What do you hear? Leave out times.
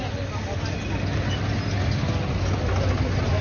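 Komatsu excavator's diesel engine running with a steady low drone while it demolishes buildings.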